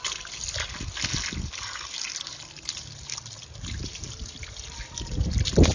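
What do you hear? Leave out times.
Water from a hose trickling and splashing onto a wet rug and bare feet.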